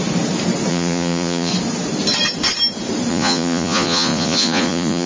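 Metal tools clinking on steel clamping hardware as a workpiece is clamped down on a CNC milling machine table: a sharp ringing clink about two and a half seconds in, then several lighter taps, over a steady machine-shop hum.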